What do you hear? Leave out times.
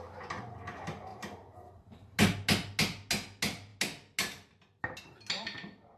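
Hammer blows driving out a seized, rusted part on a car's rear suspension.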